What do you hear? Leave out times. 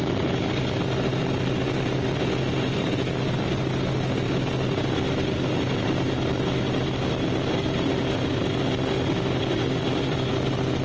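Small jump plane's piston engine and propeller running steadily, heard from inside the cabin as a constant drone with a low hum and a steady higher tone.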